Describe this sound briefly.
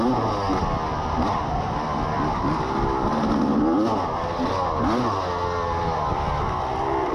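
Off-road dirt bike engine ridden hard, heard from the rider's helmet, revving up and down over and over with pitch rising and falling continuously as the throttle is worked along the trail.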